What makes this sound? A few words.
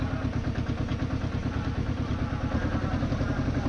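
tractor engine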